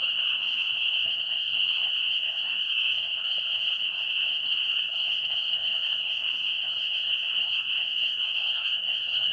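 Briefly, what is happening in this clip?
Dense night chorus of spring peepers, their high peeps blending into one continuous shrill ring, with a softer layer of other frog calls beneath.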